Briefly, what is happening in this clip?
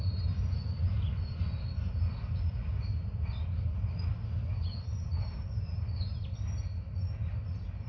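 Freight train wagons rolling past: a steady low rumble of wheels on rail with intermittent high-pitched wheel squeal, slowly fading as the train draws away.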